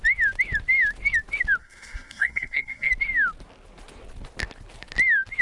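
Loud human whistling used to drive cattle: a quick run of short rising-and-falling whistles, a longer held whistle that drops in pitch at its end, then another run of short whistles near the end. Scattered knocks from the horse's hooves run underneath.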